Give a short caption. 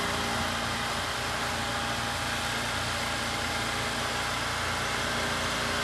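Wilcraft ice-fishing machine's engine idling steadily.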